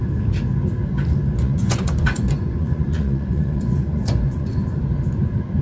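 Small, irregular metallic clicks of a hand transfer tool and latch needles on the needle bed of a Brother knitting machine as stitches are moved by hand for a decrease. Two louder clicks stand out, about two seconds in and near the end.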